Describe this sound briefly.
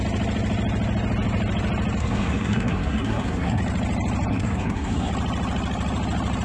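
A boat's engine running steadily at an even speed, giving a loud, unchanging drone.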